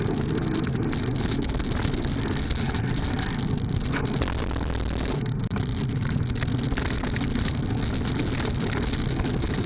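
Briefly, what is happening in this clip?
Steady, loud rumble of wind and vibration on a bike-mounted camera as a mountain bike rolls fast over a rough dirt trail, broken by frequent small knocks and rattles from bumps.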